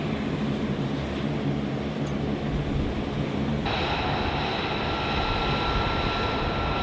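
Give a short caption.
F-35B's jet engine running at ground idle: a steady high-pitched whine over a loud rushing noise, changing abruptly a few times between shots.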